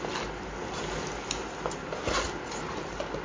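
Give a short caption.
Hands squishing and mixing raw mutton pieces with spice paste and oil in an aluminium bowl.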